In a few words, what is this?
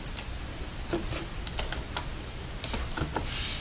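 computer keyboard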